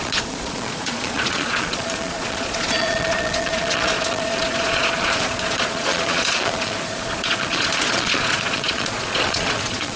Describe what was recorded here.
During the winter the Samak-san temple is wrapped in large sheets of plastic to protect its aging wooden structure. The night wind moves the wind chimes that hang from the eaves of the main temple. Heavy vehicle sounds sometimes come up the valley from far below.